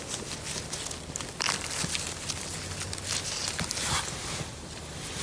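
Rustling and crinkling of a gloved hand picking small mushrooms out of moss, with scattered small snaps and clicks; one sharp click about 1.4 seconds in is the loudest.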